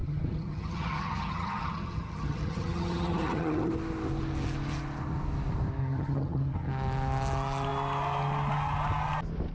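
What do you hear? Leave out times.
Mazda MX-5 NC's four-cylinder engine running hard, its note stepping up and down, with tyres squealing at intervals as the car slides through corners.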